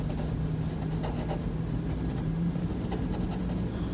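Colored pencil scratching on paper in short, irregular strokes as an area is filled in with colour. A faint low hum runs underneath.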